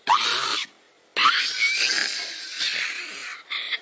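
A young child screaming in a tantrum, in two loud bursts: a short one about a quarter second in, then a longer one of about two seconds.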